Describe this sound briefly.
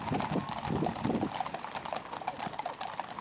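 Many horses' hooves clip-clopping on a tarmac road as a large group of riders walks past at a walk, a steady overlapping clatter.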